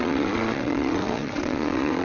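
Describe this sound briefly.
2021 GasGas MC450F dirt bike's single-cylinder four-stroke engine under way, its revs rising and falling with the throttle and gear changes.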